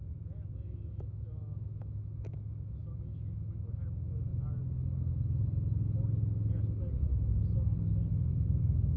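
A motor vehicle's engine running close by, a low steady rumble that grows louder over the second half, with faint distant speech.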